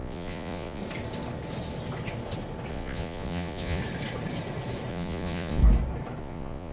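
Water running from a kitchen tap for about five seconds, then a single thump as it stops.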